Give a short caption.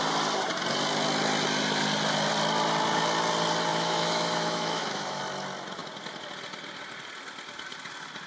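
Small go-kart engine running as the kart drives by on the track.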